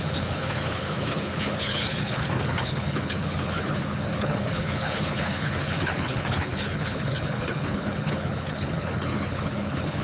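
Radio-controlled Komatsu PC360 hydraulic excavator model running with a steady low drone, with scattered light ticks and one sharper click about six seconds in.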